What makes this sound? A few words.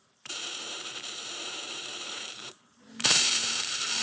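welder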